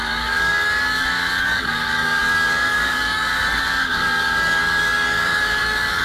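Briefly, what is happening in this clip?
Sport motorcycle engine heard from the rider's seat. It pulls through a corner at a steady pitch.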